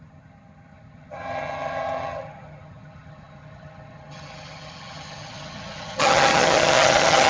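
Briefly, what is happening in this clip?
Diesel locomotive air horn sounding for a grade crossing.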